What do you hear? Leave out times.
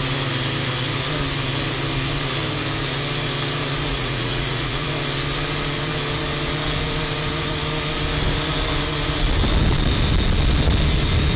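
Quadcopter drone's electric motors and propellers running close to the microphone, a loud continuous hum.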